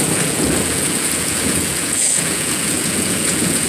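Rain falling with a low rumble of thunder, under a thin steady high tone. About two seconds in comes one short rasping rattle, which the listener takes for an insect, a cricket mimicking a rattlesnake, rather than a real rattlesnake.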